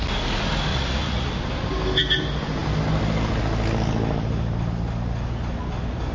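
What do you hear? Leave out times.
Steady, loud street traffic: the engines of passing jeepneys, motorcycles and cars.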